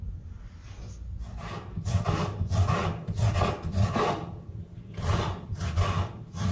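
Rhythmic rasping strokes of food being worked by hand with a kitchen tool, about two a second. They start about one and a half seconds in and pause briefly midway.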